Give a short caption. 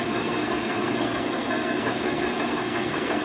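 Metal lathe running steadily under a boring cut, its motor and gear drive giving a constant hum.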